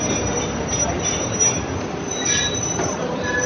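Passenger coaches rolling slowly past a platform as the train pulls in, with a steady high-pitched squeal over the rumble of the wheels on the rails.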